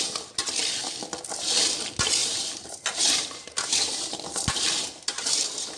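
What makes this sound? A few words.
spatula in wok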